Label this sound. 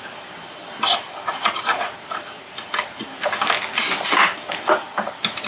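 soldering work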